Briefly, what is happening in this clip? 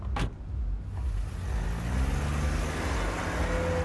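Red Dodge Challenger's engine running.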